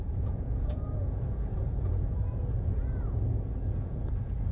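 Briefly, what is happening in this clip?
B&O #6405 diesel locomotive running along the track with a steady low engine rumble.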